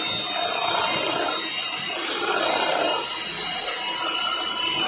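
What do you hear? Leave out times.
Electric hand mixer running steadily, its beaters churning thick cake batter as the flour mix is beaten in. The motor gives a steady high whine over the churning.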